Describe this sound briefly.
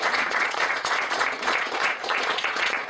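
Applause from a small audience.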